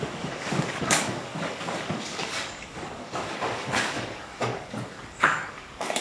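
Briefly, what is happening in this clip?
Scattered sharp knocks and pops at irregular intervals, along with footsteps, in a large hall.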